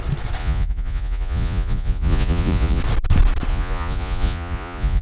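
Black sign pen (felt-tip) nib scratching across paper in drawing strokes, a steady scratchy hiss broken by a few brief, abrupt gaps.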